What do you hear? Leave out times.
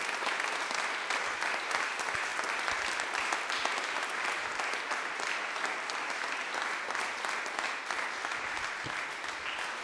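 Audience applauding steadily.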